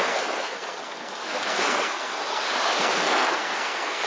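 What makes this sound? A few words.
surf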